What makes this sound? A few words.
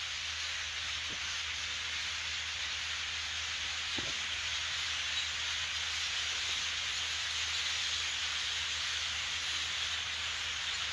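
bird flock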